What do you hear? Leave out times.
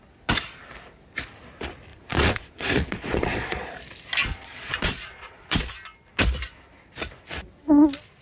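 Garden hoe chopping into loose, freshly dug soil.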